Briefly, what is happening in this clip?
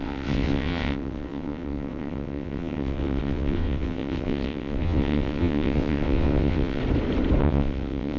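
Wind buffeting the microphone over the rumble of mountain-bike tyres rolling on a gravel track, with a steady low hum and a few brief clatters from bumps.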